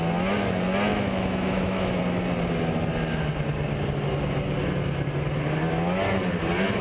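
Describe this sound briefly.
Arctic Cat snowmobile engine running while the sled is under way, heard close from on board.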